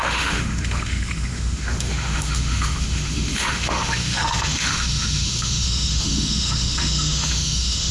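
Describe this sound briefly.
Kayak paddle strokes: the blades dipping and water splashing and trickling off them in uneven spells, over a low steady rumble.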